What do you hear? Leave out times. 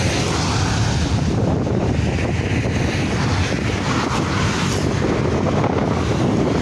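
Wind buffeting the microphone over the steady rumble of a long freight train of covered hopper wagons rolling past, with road traffic going by.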